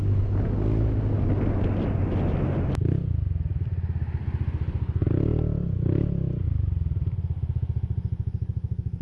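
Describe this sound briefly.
Motorcycle engine running steadily while riding, with rushing air noise.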